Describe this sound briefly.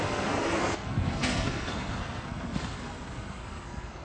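Road traffic noise.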